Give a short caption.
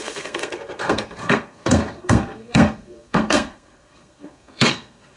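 Handling noise around an empty plastic storage tote and scattered dry debris.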